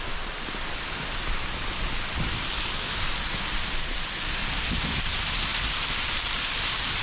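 Steady rushing of a waterfall dropping into a rocky gorge, growing louder about two seconds in, with low rumbles of wind on the microphone.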